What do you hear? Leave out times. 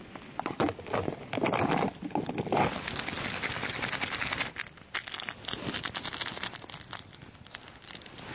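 Crinkling, rustling and tearing of a food container's packaging being handled and opened.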